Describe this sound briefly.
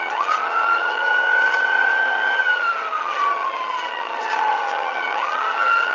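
Police car siren on wail: a long sweep up.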